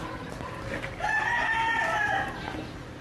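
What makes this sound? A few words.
rooster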